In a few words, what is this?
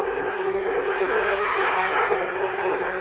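ship noise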